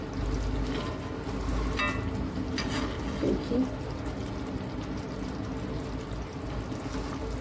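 A steel spoon stirring thick tomato gravy in a black iron kadhai, with a couple of short metallic clicks about two and two and a half seconds in and a brief scrape just after, over a steady hiss and hum.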